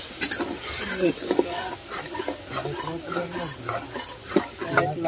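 Metal spatula stirring and scraping thick chilli sauce around a steel wok, in repeated strokes, with a light sizzle of the sauce frying in oil.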